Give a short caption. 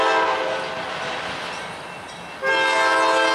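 A freight train rolling past with rumbling wheel noise.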